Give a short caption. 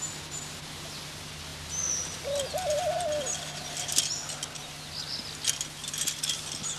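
Countryside ambience: many small birds chirping, with a few louder farm-animal calls.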